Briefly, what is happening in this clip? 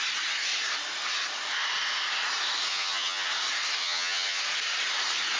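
Self-serve car wash equipment running with a loud, steady hiss.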